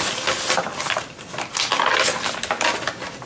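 Paper pages of a thick handmade junk journal being turned by hand: soft, scattered rustling with a few light flicks of paper.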